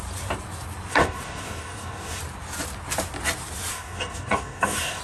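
Air ride bag and its metal mounting hardware being handled and fitted into a car's front suspension: one sharp click about a second in, then a scatter of lighter clicks and knocks. A steady low hum sits underneath.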